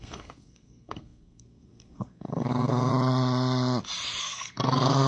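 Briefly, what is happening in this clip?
A small dog growling in two long, steady growls.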